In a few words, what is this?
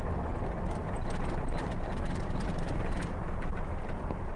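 car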